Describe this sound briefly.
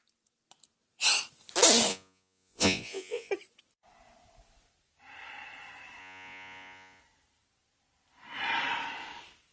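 A woman sneezing over and over, about six sharp sneezes, several with a drawn-in breath just before. The sneezes are forced, brought on by tickling inside the nostril with a thin metal tool.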